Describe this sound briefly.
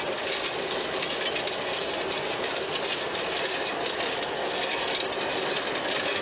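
Radio-controlled Liebherr crawler excavator and a model screening plant working: a steady whine of small motors and hydraulics over a dense, fast rattle of soil and grit on the shaking screen.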